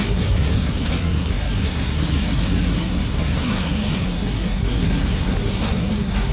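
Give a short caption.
Gale-force wind blowing hard against a catamaran's clear-vinyl cockpit enclosure together with the rush of the sea past the hulls: a loud, steady rumble with scattered sharp ticks.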